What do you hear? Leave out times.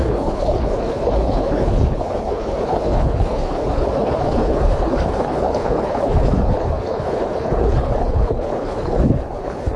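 Wind buffeting a moving body-worn camera's microphone: a loud, steady, wavering rumble with a rushing hiss over it.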